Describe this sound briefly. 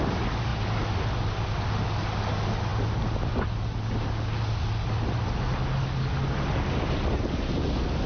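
Boat engine running steadily at low cruising speed, around 1,300 rpm, as a low hum, under wind buffeting the microphone and the rush of water.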